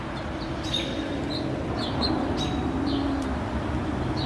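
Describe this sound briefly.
Small birds chirping: short, high chirps repeated irregularly over a steady low background hiss.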